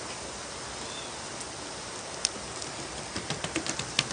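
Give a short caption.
White domestic ducks quacking in several short runs of calls.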